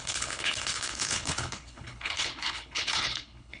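Tarot deck being shuffled by hand: a rapid run of card clicks and flicks in two spells with a short lull about halfway.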